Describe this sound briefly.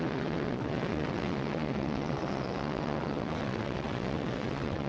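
Motorboat running fast at sea: a steady engine drone under a loud rush of wind and water.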